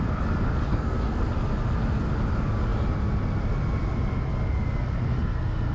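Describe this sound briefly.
Motorcycle engine running while riding, under steady road and wind noise.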